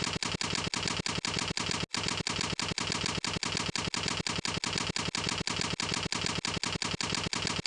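Computer keyboard typing: rapid, evenly spaced key clicks, about six a second, with one brief break about two seconds in.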